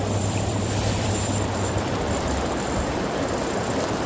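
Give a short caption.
Steady rush of flowing stream water.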